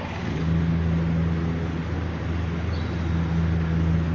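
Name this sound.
engine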